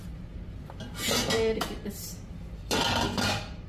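Kitchen utensils and pans clattering and clinking as things on the counter are cleared away, in two bursts: one about a second in, with a ringing tone, and a louder one near the end.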